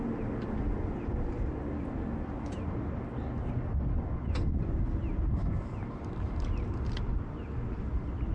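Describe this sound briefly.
Wind rumbling on the microphone along with the running noise of a mobility scooter rolling along a boardwalk.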